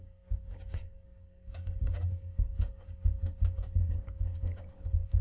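Felt-tip marker writing on paper: a string of short, irregular scratchy strokes and light taps as the letters go down.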